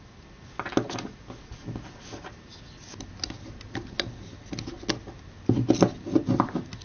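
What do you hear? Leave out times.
Small metal clicks, taps and light scrapes as a stainless steel folding knife is taken apart with a Torx bit driver: the bit seating in and turning the tiny screws, loose screws set down on a wooden bench, and steel handle parts knocking together. The sounds come irregularly.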